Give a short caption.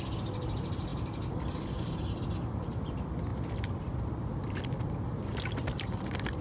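Eurasian blackbird bathing in a shallow bird bath.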